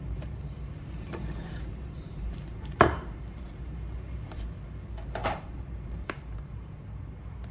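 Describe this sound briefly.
Hands handling a wooden box frame, its glass pane and paper calendar cards, making light taps, clicks and rubbing.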